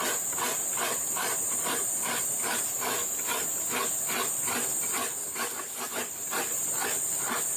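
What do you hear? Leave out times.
A half coconut scraped by hand against a coconut scraper fixed to a log.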